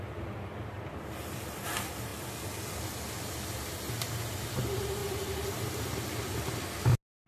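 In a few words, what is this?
frying pan sizzle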